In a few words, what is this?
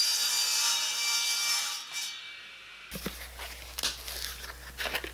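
table saw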